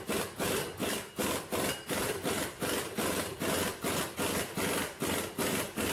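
Cordless impact wrench hammering as it drives the screw of a C-clamp ball joint press, pressing a U-joint cap out of its yoke. It pulses evenly, about four beats a second, and stops just before the end.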